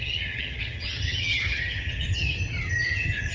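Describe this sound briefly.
Several wild songbirds chirping and singing, their calls overlapping throughout.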